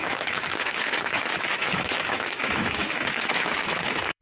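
Rain pattering on a boat: a dense, irregular crackle of drops with no clear voices, cutting out briefly near the end.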